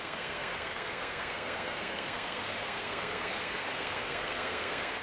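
Heavy rain falling steadily, a dense even hiss that cuts off abruptly just before the end.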